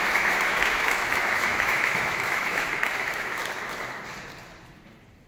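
Audience applauding, the clapping fading away about four to five seconds in.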